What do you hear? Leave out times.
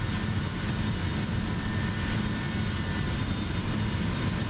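Claas Lexion 8800 combine harvester running steadily under load while cutting wheat and unloading grain, with the tractor pulling the grain trailer alongside. An even, unchanging mechanical drone with several steady tones.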